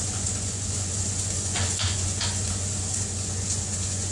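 Chicken pieces frying in a pan, a steady sizzle. About two seconds in come a few short scrapes as a spoon spreads polenta on a paper-lined baking tray.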